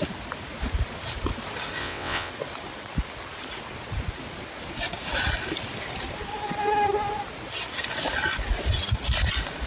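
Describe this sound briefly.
Small camp shovel scraping and chopping into dry, stony ground in faint, irregular strokes.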